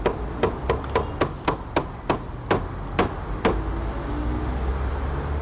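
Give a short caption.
Cleaver chopping roasted meat on a thick wooden chopping block.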